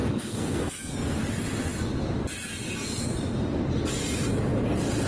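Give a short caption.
Train rolling past with a steady rush of wheel noise and steel wheels squealing against the rails.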